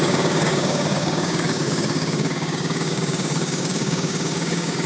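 125cc air-cooled horizontal single-cylinder motorbike engine of a custom go-kart idling steadily, with an even pulsing beat.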